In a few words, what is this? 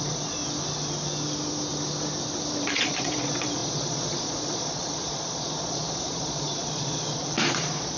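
air rifle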